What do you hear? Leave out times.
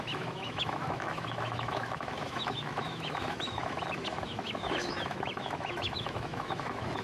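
A brood of black and yellow ducklings peeping continuously, many short high calls overlapping, as they eat feed from a plastic basin.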